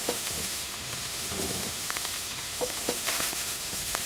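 Tuna with onion and chili sizzling in an oiled frying pan, a steady hiss broken by a few light clicks.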